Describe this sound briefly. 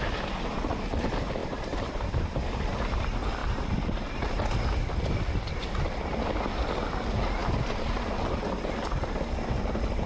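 Wind buffeting the microphone in a steady, heavy rumble, over the rolling and rattling of a mountain bike being ridden along a trail.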